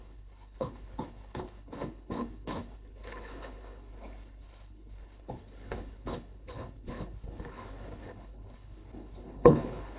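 A wooden spoon scrapes and knocks irregularly around a mixing bowl as milk is stirred into biscuit dough, with one louder knock near the end.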